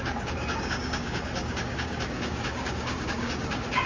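Scottish Terrier panting steadily with its tongue out.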